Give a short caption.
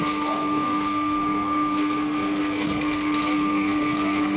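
Home-built dough mixer running steadily: a constant motor hum with a higher steady whine, and scattered irregular clicks and knocks.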